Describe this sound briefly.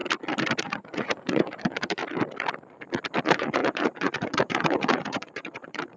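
Wind rushing over the microphone and road noise from a car driving along, loud and choppy, swelling and dropping in uneven gusts.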